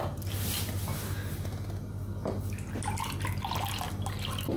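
Light kitchen handling: a few small knocks and drips as a milk carton is handled over a glass mixing bowl, with a low steady hum underneath.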